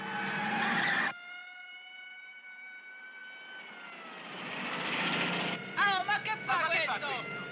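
Car chase on a road: a car's engine and tyre noise swell and cut off abruptly about a second in, then swell again, over a steady high whine. Excited voices follow near the end.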